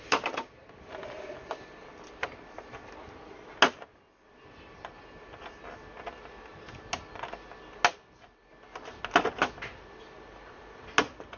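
Sharp plastic clicks and snaps at irregular intervals as a thin metal pry tool works loose the clips of an LED TV's plastic panel frame. The loudest snap comes about three and a half seconds in.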